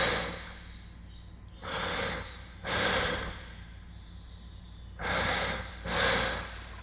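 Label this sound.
breathing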